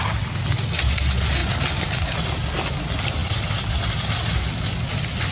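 Dry leaf litter rustling and crackling in short scattered bursts as young macaques scramble and swing over it, over a steady high hiss.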